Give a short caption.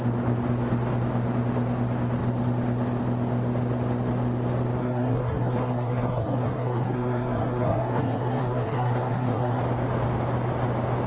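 Maule M7-235-C's 235 hp Lycoming six-cylinder engine and propeller coming up to full takeoff power.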